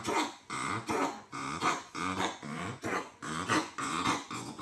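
A Pomeranian dog panting hard and laboured, with a pitched wheeze on each breath, about two breaths a second. This is strained breathing from slight exertion, the sign of a collapsed trachea that is only a quarter open.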